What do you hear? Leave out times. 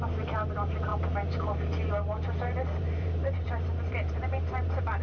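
Cabin drone of a Saab 340B's twin turboprop engines and four-blade propellers in the climb, heard from a seat by the wing: a loud, steady low hum that does not change.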